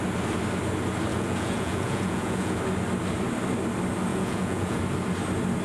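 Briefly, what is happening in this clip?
Monte Generoso rack railway railcar running steadily uphill, heard from inside the carriage: a continuous drone with a low hum.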